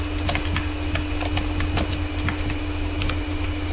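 Computer keyboard being typed on, a run of irregularly spaced key clicks, over a steady low hum.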